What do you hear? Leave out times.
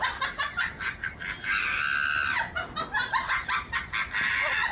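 Hens clucking and squawking in quick, short calls.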